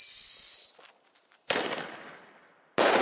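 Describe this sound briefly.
Fireworks.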